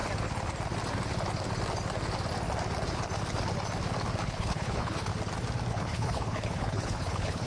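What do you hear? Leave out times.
Hooves of a column of the King's Troop Royal Horse Artillery's horses clip-clopping on the road as they ride past, over a steady low rumble.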